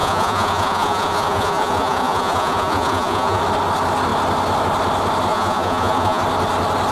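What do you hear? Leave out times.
Large Caterpillar marine diesel engine running steadily, heard from inside the engine compartment: a loud, even drone that does not change.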